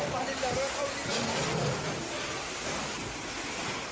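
Indistinct voices over steady background noise, with a single sharp knock about one and a half seconds in.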